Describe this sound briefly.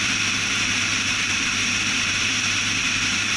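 Light propeller aircraft's engine and propeller droning steadily in flight, holding one even pitch with no change in power.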